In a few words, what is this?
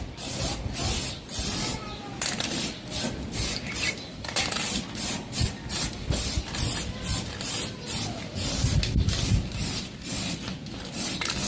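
spray paint can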